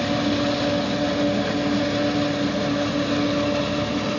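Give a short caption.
A 290 hp John Deere 5830 self-propelled forage harvester chopping corn, its engine and chopping machinery running steadily with a strong hum, together with the tractor pulling the silage wagon alongside.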